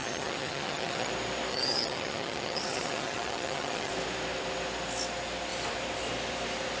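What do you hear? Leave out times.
Miyano ANX-42SYY CNC turning centre machining a brass bar: the spindle and drilling make a steady whine of several tones over a hiss, with a few clicks and short chirps.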